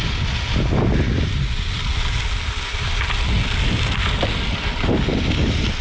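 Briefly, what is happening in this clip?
Wind buffeting the microphone of a camera mounted on a gravel bike being ridden along a dirt track: a steady, fluttering rumble with a hiss of rolling noise on top and occasional light clicks.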